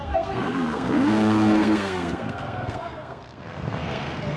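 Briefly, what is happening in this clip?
Dirt bike engines revving and blipping over and over, pitch rising and falling, across several short clips.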